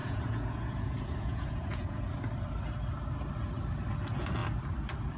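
Steady low rumble of a 2010 Mitsubishi Lancer idling, heard inside the cabin, with a few faint clicks.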